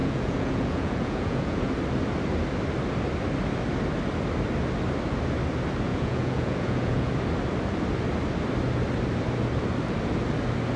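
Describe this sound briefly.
Steady rushing of water pouring over the lip of Ladybower Reservoir's bellmouth overflow, the 'plughole', and down its shaft, with the reservoir full and overflowing.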